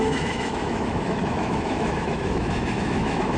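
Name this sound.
train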